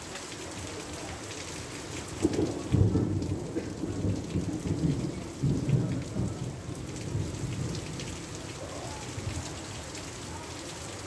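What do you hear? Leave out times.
Heavy, steady rain falling on grass and pouring off a roof edge.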